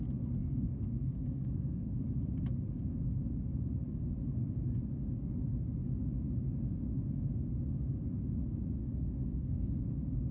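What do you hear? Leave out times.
Jet airliner cabin noise on descent: the steady, even rumble of the engines and the airflow over the fuselage, heard from a seat over the wing. A few faint ticks sound in the cabin.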